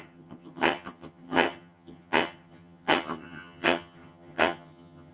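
Small screwdriver clicking in the screw of a PCB screw terminal as it is turned to clamp a speaker wire: seven sharp metallic clicks, about one every three quarters of a second.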